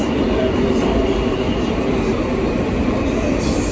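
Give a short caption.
New York City subway F train car running along the track, heard from inside the car: a steady, loud rumble.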